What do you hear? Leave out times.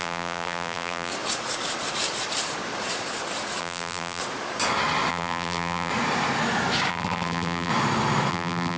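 Stiff plastic-bristle brush scrubbing rusty steel steelyard parts in a tub of liquid, in quick scratchy strokes with water swishing.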